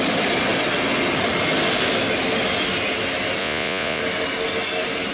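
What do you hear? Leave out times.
Freight train of autorack cars rolling past: steady loud wheel-on-rail rumble and clatter with faint high squealing from the wheels.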